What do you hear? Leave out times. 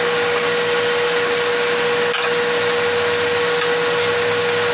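A steady, even-pitched hum with a faint hiss runs underneath. Over it come sparse light taps and rustles of leather and lining being pressed and folded by hand.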